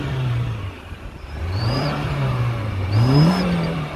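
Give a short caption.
Small car engine revved repeatedly with the accelerator, about nine short rises and falls, through an exhaust with a clamp-on turbo whistle fitted in the tailpipe.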